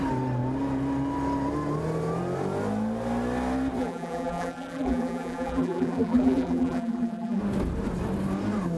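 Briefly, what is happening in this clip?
Renault Clio Group A (FA7) rally car's four-cylinder engine at full effort, heard from inside the cockpit. The revs climb and fall again and again, with rising pitch through each gear and sharp drops on lifts and braking for the tight corners.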